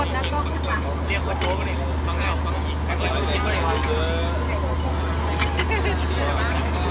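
Several people talking close by over a steady, unbroken low machine hum.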